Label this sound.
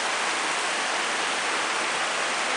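river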